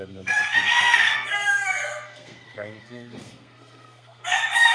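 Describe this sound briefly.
Gamecocks crowing.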